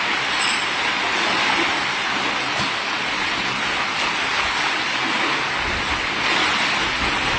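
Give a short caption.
A dense shoal of farmed fish in a pond splashing and churning at the surface as they feed on scattered feed: a steady, crowded splashing.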